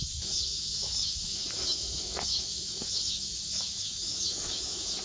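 Insects shrilling in a high, hissing chorus with a repeating pulse about twice a second, over low rumbling noise; a single sharp click about halfway through.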